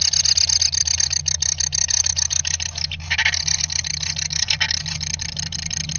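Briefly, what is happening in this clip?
Great tits moving about inside a wooden nestbox lined with moss.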